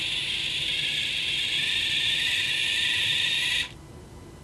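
AppBot Riley smart home robot's small drive motors whirring steadily as it rolls forward, cutting off suddenly about four seconds in when it stops.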